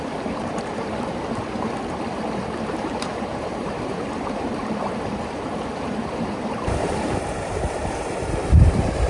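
Creek water flowing steadily, with a dull, low thump near the end.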